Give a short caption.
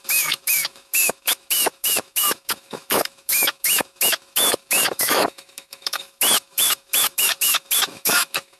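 A clear plastic food container being cut by hand: a utility knife scraping and scoring the plastic in short strokes.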